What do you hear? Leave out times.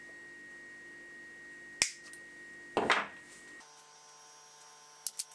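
Scattered small clicks and taps of hands handling wires, connectors and the plastic switch housing of a chop saw, over a steady background hum.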